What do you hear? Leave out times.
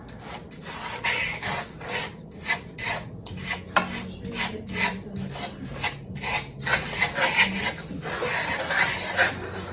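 Wooden spoon stirring and scraping dry white and brown sugar around a skillet.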